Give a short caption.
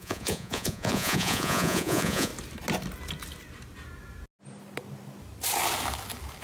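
Hands squeezing, stretching and pressing slime, giving dense, irregular sticky crackling, popping and tearing sounds.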